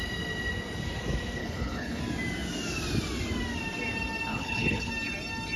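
Long Island Rail Road M7 electric train running past the platform: a heavy rumble of wheels on rail under several high, steady whining or squealing tones. The tones slide down in pitch together about one and a half to three and a half seconds in, then hold.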